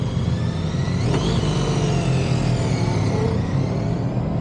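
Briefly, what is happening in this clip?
Motorcycle engines running at low speed through slow, tight turns, a steady low hum.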